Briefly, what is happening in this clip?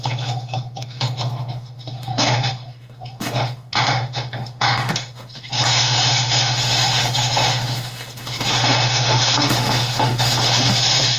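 Toy pieces and packaging being handled: scattered knocks and clicks of plastic and cardboard pieces.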